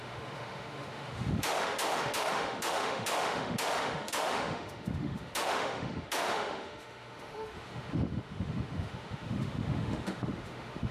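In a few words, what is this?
pistol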